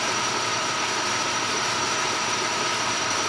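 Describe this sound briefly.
Metal lathe running steadily, its three-jaw chuck spinning while a small metal pin is turned down another ten thousandths. A steady hum with a thin high whine.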